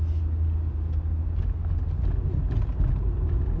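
A steady, loud, low-pitched rumble with a few faint ticks over it.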